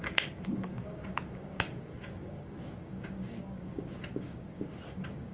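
A few sharp clicks as a whiteboard marker is handled and uncapped, then fainter ticks and taps of the marker drawing short strokes on a whiteboard.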